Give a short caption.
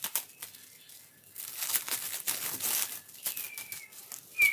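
Plastic wrapping being pulled and torn off a double-ended spanner set: dense crinkling and rustling.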